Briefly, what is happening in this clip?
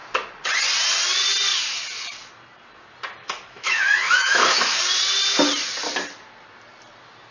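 Snap-On cordless screwdriver on a fresh battery backing screws out of a plastic blower housing.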